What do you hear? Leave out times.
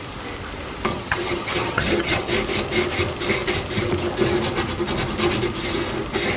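Sandpaper wrapped on a rod being stroked quickly back and forth by hand against the steel throat and feed ramp of a .45 1911 barrel, a dry rapid rasping. It is polishing out tool marks and scratches.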